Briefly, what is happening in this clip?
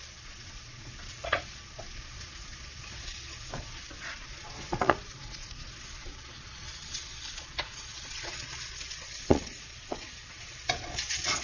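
A pancake frying quietly in a ceramic-coated frying pan, the fat around it sizzling steadily. Scattered clicks and scrapes come from a slotted metal spatula against the pan.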